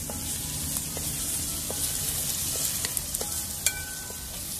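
Chopped onions sizzling in coconut oil in a wide metal pan while a spatula stirs them, with scattered taps and scrapes of the spatula against the pan, the sharpest about four seconds in. The onions are nearly softened.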